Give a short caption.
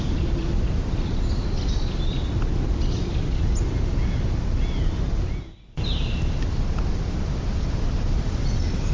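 Small woodland birds chirping and singing in short scattered phrases over a steady low background hiss.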